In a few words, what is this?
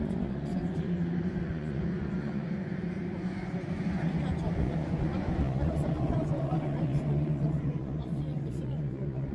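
car engine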